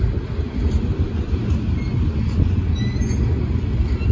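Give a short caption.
Coal train's freight cars rolling past, a steady low rumble of steel wheels on rail.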